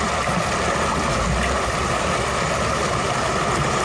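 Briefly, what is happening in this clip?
Steady rush of creek water flowing through a beaver dam that is being cleared of brush.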